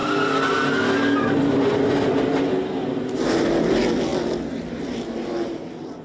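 Broadcast audio of NASCAR Gen-6 stock cars' V8 engines running at speed as cars spin in a multi-car crash, with a high tire squeal over the first second and a half and a louder rush of skidding noise about three and a half seconds in.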